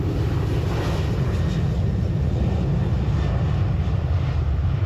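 Jet airliner departing under takeoff power: a loud, steady, deep engine rumble.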